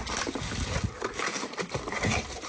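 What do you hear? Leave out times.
Cardboard packaging being handled and rummaged through by hand: irregular rustling, scraping and light knocks as a boxed candle is lifted out of a shipping box.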